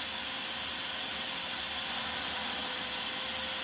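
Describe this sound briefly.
Steam car wash machine running.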